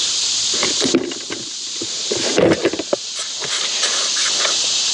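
Knocks and rubbing of a camera being handled and picked up: two loud bumps about a second and a half apart, the second followed by a few quick clicks. Behind them is a steady high buzz of insects.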